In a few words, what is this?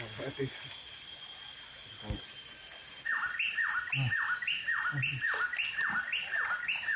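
bird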